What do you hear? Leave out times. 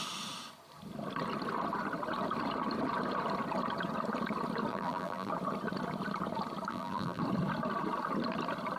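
Scuba diver breathing through a regulator underwater.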